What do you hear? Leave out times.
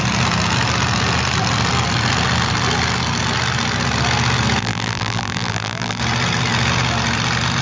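A pickup truck's engine at a truck pull running steadily, a low even drone with no big revs.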